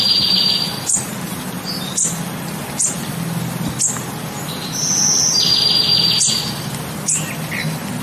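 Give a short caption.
Birds chirping.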